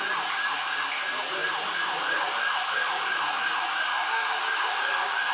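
Emergency vehicle siren sounding in a fast up-and-down yelp, several sweeps a second, for about six seconds before cutting off.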